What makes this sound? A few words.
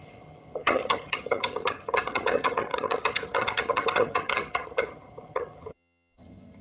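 spoon and glass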